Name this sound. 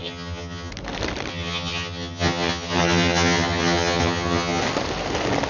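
plastic bag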